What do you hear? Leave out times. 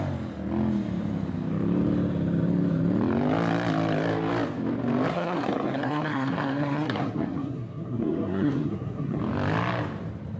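Off-road race buggy's engine revving hard over and over, its pitch climbing and dropping repeatedly as it powers up a steep dirt hill climb. There are a few short bursts of noise along the way.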